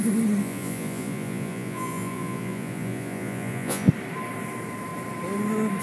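Automatic car wash machinery and water spray running steadily, with one sharp knock a little after three and a half seconds in.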